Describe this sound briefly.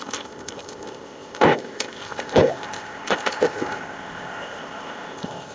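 Boat motor running with a steady low hum, joined by a few sharp knocks.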